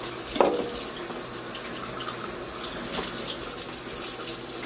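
Kitchen tap running steadily into a stainless steel sink while an artichoke is rinsed, with a short knock about half a second in and another near the end.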